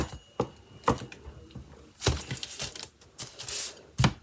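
Clicks and knocks of craft tools, a rolling pizza-style cutter and a plastic polymer clay roller, being picked up and set down on a cutting mat, with brief paper rustling as the roller starts rolling clay over a sheet of paper near the end.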